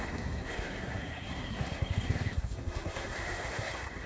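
Road and wind noise from a moving vehicle, a steady rumble. A set of high steady tones sounds for about two seconds early in the stretch and then stops.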